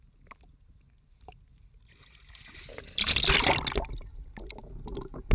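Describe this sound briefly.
Water heard underwater through a camera's waterproof housing: a low muffled rumble with scattered clicks and knocks.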